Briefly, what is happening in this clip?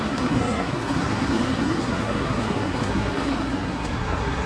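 Steady city street traffic noise.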